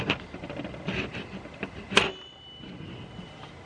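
Handling clicks of a slingshot's rubber band being fitted, then one sharp snap about two seconds in as the band's tie comes undone and the band springs loose, followed by a faint ringing.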